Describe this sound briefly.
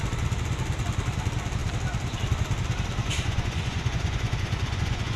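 Motorcycle engine idling close by, a steady fast low putter.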